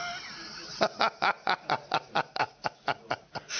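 A man laughing. It starts with a high squeaky rising sound, breaks into a run of about a dozen short, even 'ha' pulses, about five a second, and ends in a breathy exhale.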